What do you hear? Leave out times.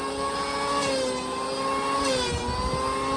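Corded electric hand planer running with a steady motor whine.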